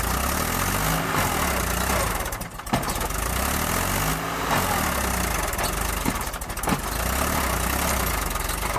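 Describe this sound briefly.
Mahindra B 275 DI tractor's three-cylinder diesel engine working hard to haul a heavily loaded trailer through soft mud, its revs rising and falling again and again as it strains.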